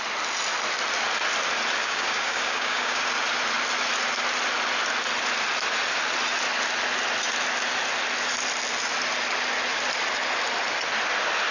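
Wood fire crackling in a titanium RSR Nature Stove, with frequent sharp, irregular pops over a steady hiss.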